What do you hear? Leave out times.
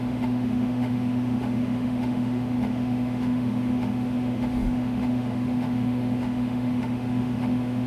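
Macintosh TV's 3.5-inch floppy drive formatting a disk: the head steps track by track in a long run of soft, evenly spaced ticks, over a steady low hum.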